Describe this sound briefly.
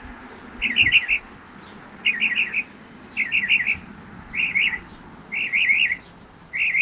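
Northern mockingbird singing from a perch.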